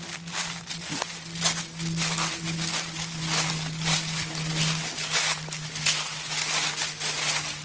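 Footsteps of a person and a small dog crunching through dry fallen leaves, an irregular crunch two or three times a second, over a steady low hum.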